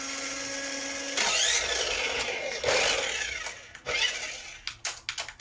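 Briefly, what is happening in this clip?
Small electric drive motor and plastic gearbox of a 1:18 toy remote-control car whirring in short bursts, its pitch rising and falling as it speeds up, slows and reverses, with clicks and knocks between the runs.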